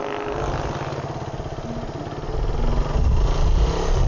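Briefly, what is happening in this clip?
Suzuki Raider 150's single-cylinder four-stroke engine running while riding, under heavy wind noise on the microphone.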